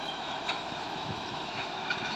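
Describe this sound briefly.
BEML D50 crawler bulldozer's diesel engine running steadily under load as it pushes a pile of soil with its blade, with occasional light clanks.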